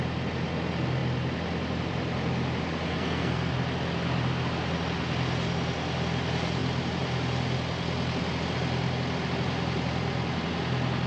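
Wooden passenger boat's engine running steadily under way, a constant low drone, with the steady rush of water and wind as the boat moves.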